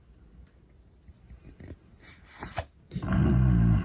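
A few faint clicks of trading cards being handled, then a low, steady hum or groan from a person's voice in the last second.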